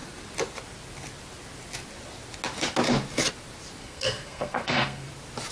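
A knife cutting through the taped flap of a cardboard coin box: scattered scrapes and clicks, with a cluster about two and a half seconds in and a sharp one about four and a half seconds in.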